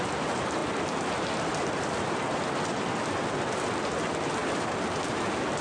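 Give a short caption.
Steady rain falling on window glass: an even hiss scattered with many small, sharp drop ticks, and a couple of louder single taps.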